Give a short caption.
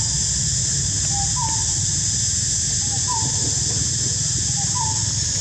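Steady high-pitched drone of an insect chorus.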